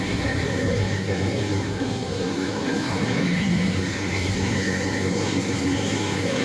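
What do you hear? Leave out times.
Kubota DC-70 Plus combine harvester's diesel engine running steadily under load, with the clatter of its cutting and threshing works, as it harvests rice in a flooded paddy.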